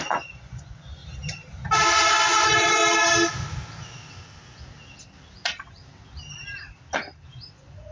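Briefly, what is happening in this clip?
Sawn wooden planks knocking and clattering as they are handled and stacked.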